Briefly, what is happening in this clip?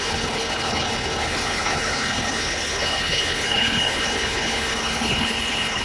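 Mazda 6 GG's 2.0-litre LF four-cylinder petrol engine idling steadily, a smooth even running note with a faint constant whine on top.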